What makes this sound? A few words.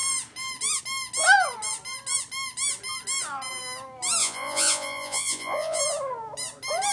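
dog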